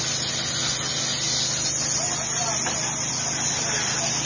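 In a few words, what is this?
spray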